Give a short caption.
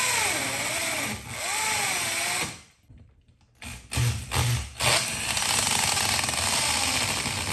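Corded Craftsman drill driving a hole saw through wooden wall sheathing, run in several stretches with brief stops. The motor's pitch rises and falls as the saw bites and loads it down.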